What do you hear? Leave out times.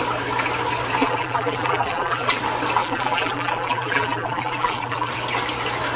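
Steady rushing of water flowing down an algae turf scrubber screen and splashing into the reef tank's sump, with a low steady hum underneath.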